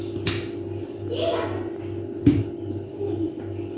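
Pieces of raw mutton rib being laid into an empty aluminium pressure cooker: a small click, a soft wet squish, and a sharp knock against the pot about two and a half seconds in, over a steady low hum.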